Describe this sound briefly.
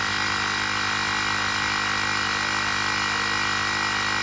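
Baseus portable cordless tyre inflator running, its small electric air compressor pumping up a motorbike tyre with a steady hum over a hiss.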